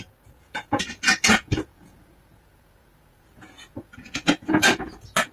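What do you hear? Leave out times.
Aluminium extrusion profiles handled on a wooden table: scattered knocks, clicks and short scrapes as the bars are set down and pushed together.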